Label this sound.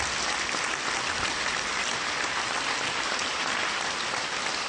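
audience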